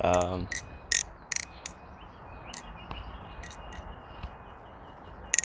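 Butterfly knife (a MachineWise Mayrn Lite balisong) being flipped: the handles and blade clack against each other and the latch in sharp, irregular clicks, about eight over the few seconds.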